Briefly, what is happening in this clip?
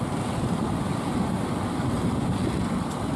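Engines of motorised outrigger fishing boats running hard as the boats push out through breaking surf, over the steady rush of waves.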